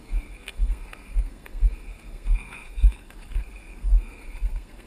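Walking footsteps on a dirt trail, heard as dull low thuds about twice a second as each step jolts a body-worn action camera. A faint high-pitched buzz comes and goes behind them.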